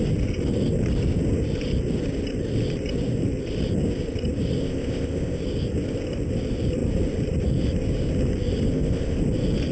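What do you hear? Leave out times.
Steady low rumble with wind noise on the microphone and a constant rattling texture, the sound of a fast ride over rough ground.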